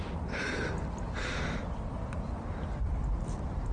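Two short breathy rushes of air, about a second apart, over a steady low rumble of wind on the microphone.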